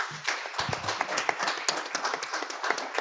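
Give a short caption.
Audience applauding.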